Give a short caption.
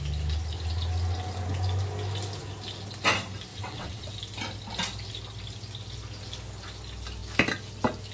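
Eggs frying in oil in a nonstick pan, a steady sizzle.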